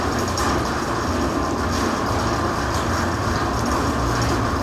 San Jacinto de Buena Fe, Ecuador - Buena Fe and the rain.
It rained all night, by dawn it went calm but not as much as I wanted to. Still I recorded the rain hitting the metalic roof.